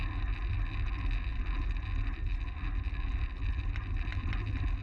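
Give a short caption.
Steady, loud rush of wind over a bike-mounted camera's microphone as a track bike races at speed, with the hum of its tyres and drivetrain beneath. Scattered small clicks run through it.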